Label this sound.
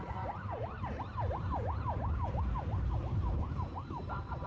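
siren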